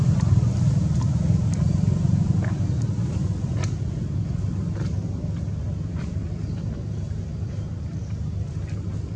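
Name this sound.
engine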